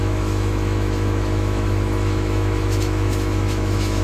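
A steady electrical hum with a row of even overtones and a faint hiss, unchanging throughout.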